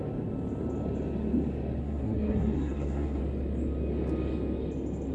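Helicopter flying close by, its engine and rotors making a steady low drone.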